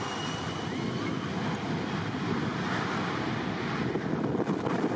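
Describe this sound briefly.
Boeing 727 freighter's three rear-mounted Pratt & Whitney JT8D turbofans running as the jet taxis past and turns away onto the runway.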